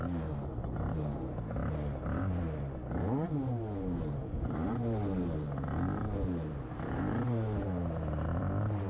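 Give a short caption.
Tuned 100cc two-stroke Yamaha Jog RR scooter engine running under way.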